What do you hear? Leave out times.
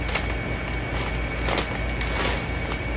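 Rap Snacks potato chip bag crinkling and crackling in irregular bursts as it is handled and opened, over a steady low hum.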